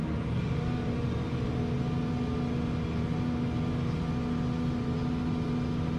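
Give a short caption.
Volvo 235EL excavator's diesel engine running steadily under load as the boom and tiltrotator work. It is a constant drone with a steady whine.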